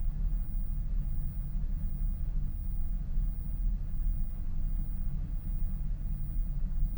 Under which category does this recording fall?
Soundscapes > Other